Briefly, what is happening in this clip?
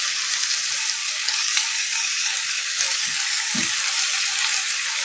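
Greens and tofu sizzling steadily as they are stir-fried in a nonstick wok, with the spatula stirring. There are a few short knocks against the pan.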